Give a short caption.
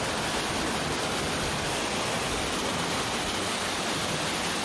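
A small woodland waterfall rushing steadily over layered rock ledges into a pool.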